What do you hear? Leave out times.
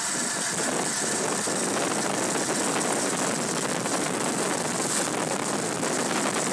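Wind rushing over the microphone and the engine of a moving vehicle running steadily along a paved road, a loud continuous rush.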